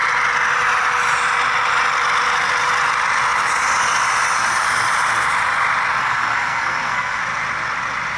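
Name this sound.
model train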